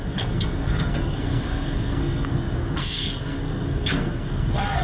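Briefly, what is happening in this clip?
Concrete mixer truck's diesel engine running steadily.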